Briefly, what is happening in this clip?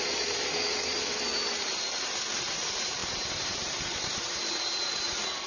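APR AP73 electric high-pressure washer starting up as the trigger is pulled.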